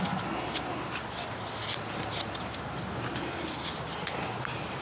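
Morakniv 106 sloyd knife slicing through alder, with about five short sharp clicks as the blade shears off chips, the loudest about two seconds in.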